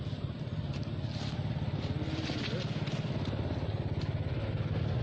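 A small motor vehicle's engine running with a fast low pulsing, growing steadily louder.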